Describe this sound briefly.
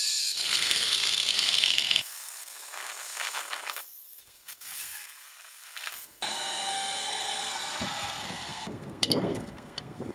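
Angle grinder cutting steel rebar.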